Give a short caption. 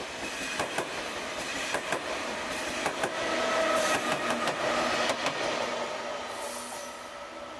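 KTX-I high-speed trainset rolling slowly past.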